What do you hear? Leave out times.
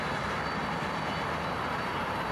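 Jet engines of a Boeing 767-300ER freighter taxiing at low thrust: a steady rush with a faint, even high whine.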